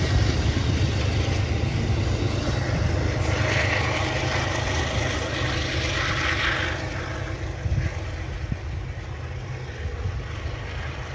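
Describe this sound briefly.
Amtrak passenger train rolling away on the rails, a low rumble of wheels on track that fades steadily as the train recedes.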